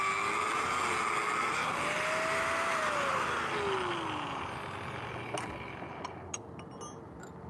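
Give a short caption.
Electric angle grinder cutting a steel reinforcing rod, its motor whine wavering under the load of the cut.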